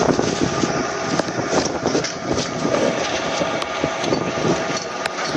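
Skis sliding and scraping over snow, a continuous uneven scraping with a few sharp clicks.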